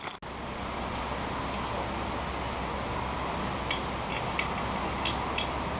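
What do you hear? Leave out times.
Sharp metallic clicks and rattles from a small hand-crank winch being handled.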